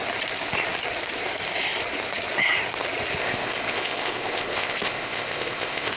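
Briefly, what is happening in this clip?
Campfire embers crackling, with irregular sharp pops and clicks over a steady hiss.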